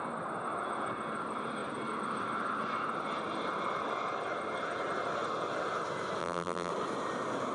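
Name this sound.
jet engine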